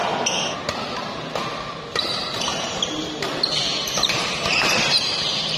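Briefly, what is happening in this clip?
Doubles badminton rally in a sports hall.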